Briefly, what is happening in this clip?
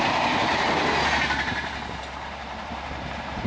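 Shatabdi Express passenger train hauled by a WAP-7 electric locomotive passing at high speed: a loud rush of wheels and coaches with clickety-clack over the rail joints.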